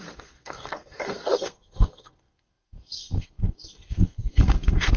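Rustling of canvas tent fabric and straps being handled, with irregular knocks and taps. There is a short lull a little before halfway, then a busier run of knocks near the end.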